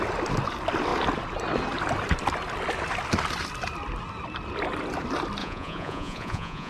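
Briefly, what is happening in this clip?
Birds calling over and over, many short wavering cries overlapping throughout, over a steady wash of water noise.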